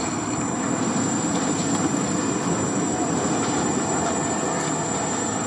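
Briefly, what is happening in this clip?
Outdoor ambience: indistinct distant voices, a steady high insect whine, and a motor vehicle passing.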